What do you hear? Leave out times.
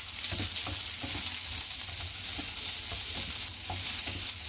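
Onion and bell pepper pieces sizzling steadily as they fry in oil in a pan, with scattered light scrapes and taps of a spatula stirring them.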